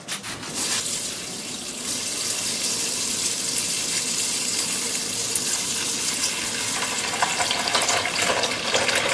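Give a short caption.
Plastic noodle packets crinkling in irregular bursts as Korean glass noodles are unpacked and handled.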